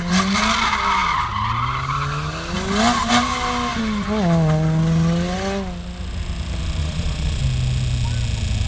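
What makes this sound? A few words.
car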